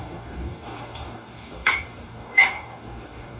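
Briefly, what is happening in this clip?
Small metal cups clinking and knocking against each other as they are handled and gathered. The hits come irregularly, a few sharp and briefly ringing.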